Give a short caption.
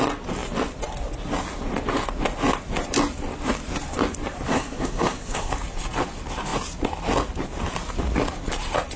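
Close-miked crunching of frozen matcha shaved ice being chewed, a fast, irregular run of crisp crunches and crackles.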